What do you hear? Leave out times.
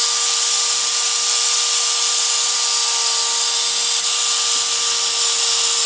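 Chicago Electric finger sander, a small electric belt file, running steadily with a constant whine while its narrow belt sands carved wood, with a hiss of abrasive on wood.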